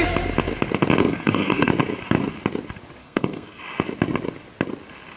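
Consumer aerial fireworks at the end of a finale of fused cakes and artillery shells, heard from about a block away: a rapid, irregular string of sharp bangs and cracks that thins out and stops about four and a half seconds in.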